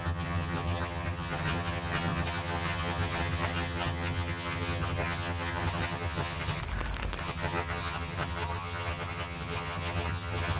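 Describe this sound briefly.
Rain falling steadily.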